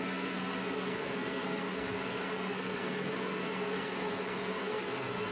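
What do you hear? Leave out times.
Fiber laser marking machine running with a steady fan hum.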